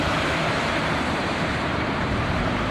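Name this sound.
ambient noise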